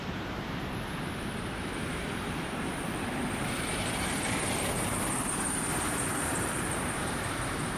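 Twin-engine widebody jet airliner on final approach, engine noise slowly growing louder with a high fan whine that swells about halfway through, over a steady low rumble of wind on the microphone.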